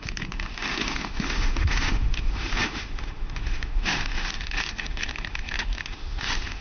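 Plastic packaging crinkling and rustling in irregular bursts as a large sack of dry dog food is pulled out of its plastic wrapping and handled, over a low rumble.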